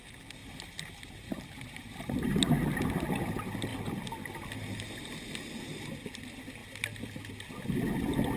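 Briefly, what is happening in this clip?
Scuba diver's exhaled breath bubbling out of the regulator, heard underwater through a waterproof camera housing.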